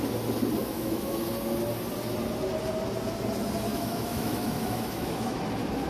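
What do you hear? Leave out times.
Meitetsu 6000-series electric train with a 6800-series set pulling out of the station.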